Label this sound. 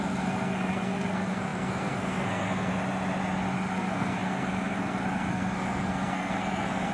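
forage harvester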